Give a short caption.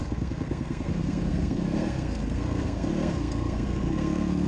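Yamaha dirt bike engine running close by, its revs rising and falling unevenly with throttle changes, mixed with knocks and clatter from riding over rocks.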